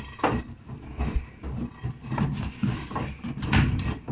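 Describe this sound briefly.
Plastic knocks and clatter from handling a fabric-softener bottle and a washing machine's detergent drawer.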